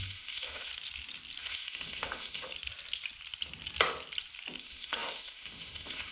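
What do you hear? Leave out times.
Mantis shrimp and fish pieces sizzling in hot oil in a frying pan, with a steady hiss. Metal tongs click and scrape against the pan as the pieces are turned.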